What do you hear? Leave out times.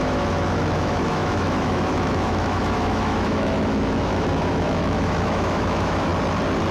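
Pratt & Whitney R-1340 nine-cylinder radial engine of a North American T-6 Texan running on the ground, loud and steady, as the aircraft taxis.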